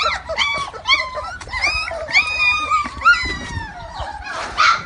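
Belgian Malinois puppies, about three and a half weeks old, whimpering and yelping: a run of short high-pitched calls that slide up and down in pitch. A brief scraping noise comes near the end.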